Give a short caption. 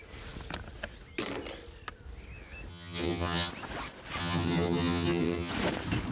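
Nylon carry bag rustling, with irregular clicks and knocks from a folding aluminium camp frame as it is pulled out of the bag and handled.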